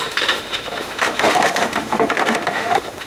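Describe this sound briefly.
Boiled duck eggs tipped from a wire strainer into a metal basin of water, clattering against the wire and the basin and splashing.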